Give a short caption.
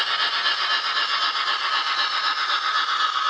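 HO scale model of a Southern Pacific AC-6 cab-forward steam locomotive running past with its freight train: a fast, even rhythmic hiss with a steady high whine underneath.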